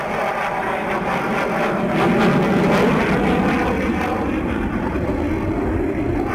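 F-22 Raptor's twin Pratt & Whitney F119 turbofan engines in flight: a steady jet roar that swells a little about two and a half seconds in.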